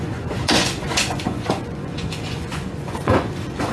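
Packaging being handled on a table: a large paper shopping bag is picked up and moved, with several sharp knocks and taps. The loudest knock comes about three seconds in and another just under a second in.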